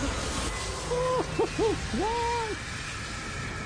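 A man's wordless excited vocal exclamations: three short cries that rise and fall, starting about a second in, then a longer held one.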